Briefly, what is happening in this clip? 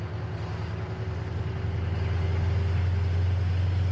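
A convoy of Scania lorries comes up the road with a deep, steady engine drone that grows louder as the trucks approach.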